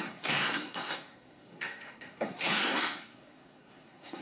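Two short scraping rattles about two seconds apart, with a few light clicks between them: hand tools and small metal parts being handled and shifted about.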